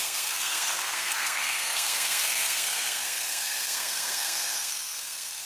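Meat sizzling on a hot grill: a steady, dense hiss that drops a little in level about four and a half seconds in.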